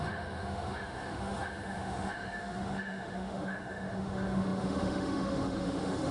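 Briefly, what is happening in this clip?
Amtrak GE P42DC diesel-electric locomotive passing.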